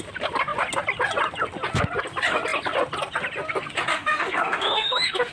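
A flock of layer hens clucking continuously while they peck at scattered grain, with a single thump about one and a half seconds in and a short, high wavering call near the end.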